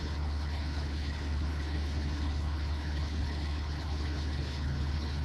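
A standing diesel passenger train idling: a steady, unchanging low hum.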